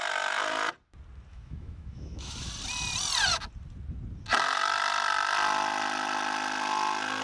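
Cordless drill driving screws into rough-cut oak boards: the motor and gearbox whine steadily for about a second and a half, a rougher, lower stretch follows, then another steady run of a few seconds that stops just before the end.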